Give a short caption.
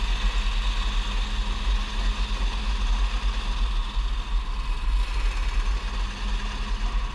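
Racing kart engine running hard at racing speed, heard from on board the kart: a steady engine drone over a heavy low rumble.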